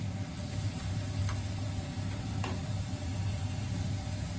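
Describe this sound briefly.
Ground meat sizzling as it fries in a hot frying pan over a gas burner.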